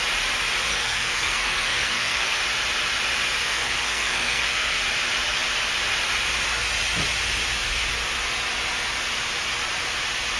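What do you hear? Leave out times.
Gravity-feed paint spray gun hissing steadily as it sprays sealer over a car hood.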